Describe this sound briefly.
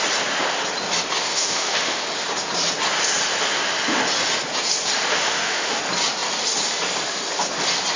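Ramune bottling-line machinery running: a steady hiss with a constant rattle of clicks and clatter.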